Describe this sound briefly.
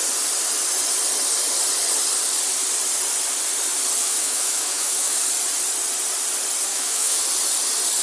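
1800 W electric pressure washer running, its high-pressure jet spraying water onto concrete to strip green algae. The spray is a steady hiss over a steady motor-and-pump hum.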